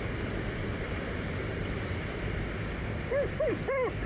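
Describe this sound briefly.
Steady rushing wind and rub noise on a GoPro strapped to a greyhound's back.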